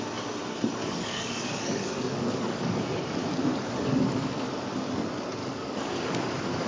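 HO-scale TRIX V 200 model diesel locomotive, refitted with a Lemo-solar motor, running along the track with its passenger coaches: a steady rolling rattle of wheels on the rails, with one short click about half a second in.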